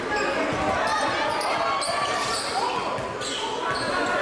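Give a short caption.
Live sound of a basketball game in a gymnasium: voices in the crowd, a ball bouncing on the hardwood floor, and the echo of the hall.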